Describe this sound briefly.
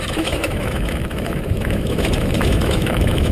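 Mountain bike riding down a loose, rocky stone track: tyres crunching over gravel and stones, with the bike rattling and knocking over the bumps.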